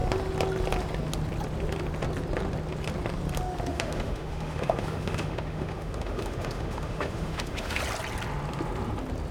岐頭碼頭, Baisha Township - In the dock
In the dock
Zoom H6+Rode NT4
22 October 2014, ~11:00